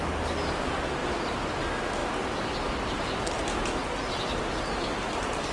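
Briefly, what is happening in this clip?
A large flock of feral pigeons feeding on paving, with wing flaps and bird calls over a steady outdoor background noise.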